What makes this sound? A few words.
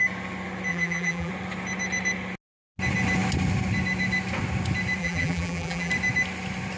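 car warning chime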